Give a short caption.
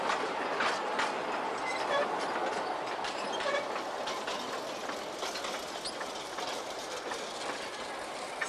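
Narrow-gauge steam locomotive approaching and passing with its train. Its running noise and steam hiss build up.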